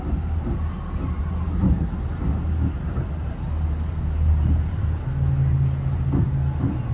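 A steady low motor-like hum, with a higher hum joining for about a second near the end and a few faint high chirps now and then.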